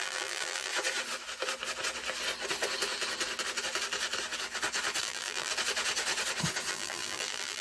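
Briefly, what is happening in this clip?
Shaving brush worked rapidly over a shaving-soap lather, a continuous dense bristly rubbing made of many fast strokes.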